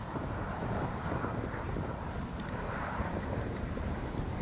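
Jet roar from a formation of nine Canadair CT-114 Tutor single-turbojet trainers passing overhead, heard as a steady rushing noise that swells a little about three seconds in. Wind buffets the microphone throughout.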